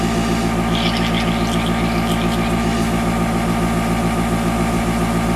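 Small airbrush compressor running steadily with an even, fast-pulsing motor hum, with a brief higher hiss of air about half a second in.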